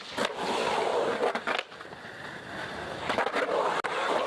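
Skateboard wheels rolling on a concrete bowl with a steady rumble, broken by several sharp clacks from the board and trucks striking the concrete.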